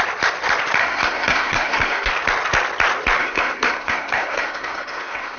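Audience applauding, with one pair of hands clapping loud and even at about four claps a second over the softer clapping of the room. The applause thins and dies away near the end.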